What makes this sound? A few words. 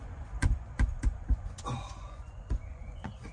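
grips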